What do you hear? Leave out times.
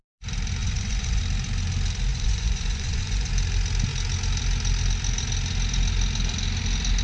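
A farm diesel engine idling steadily with a low rumble.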